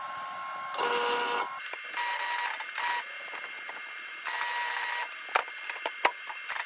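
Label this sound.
welder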